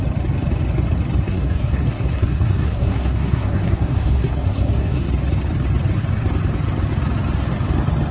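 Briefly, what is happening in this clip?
Antique farm tractors, among them a Minneapolis-Moline, Farmalls and a John Deere, driving past in a line with their engines running at low speed: a steady, low-pitched engine rumble.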